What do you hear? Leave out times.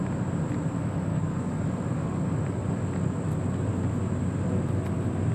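Steady low mechanical rumble with a thin, steady high-pitched whine over it. A few faint clicks come through it as the Mavic Air drone's folding arms are unfolded.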